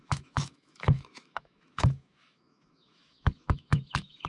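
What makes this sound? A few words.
knocking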